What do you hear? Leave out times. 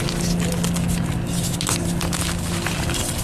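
Hands crushing and crumbling blocks of gym chalk into powder: a steady run of irregular soft crunches and crackles as the chalk breaks up.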